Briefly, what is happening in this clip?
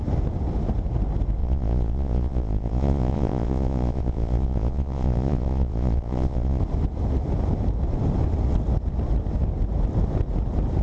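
Steady, loud wind rush on the microphone of a Yamaha FJR1300 sport-touring motorcycle riding at road speed, with the bike's running noise underneath.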